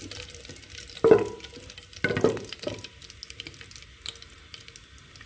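Cumin seeds and whole dried red chillies frying in hot oil for a tadka: a steady crackling sizzle, with two brief louder noises about one and two and a half seconds in.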